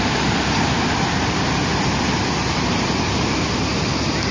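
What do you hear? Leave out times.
Steady rush of canal water flowing at the barrage, an even, constant noise.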